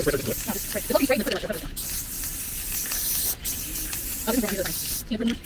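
Krylon ColorMaxx metallic gold aerosol spray paint cans hissing as frames are sprayed, in a few long sprays with short breaks about one and a half and three and a half seconds in.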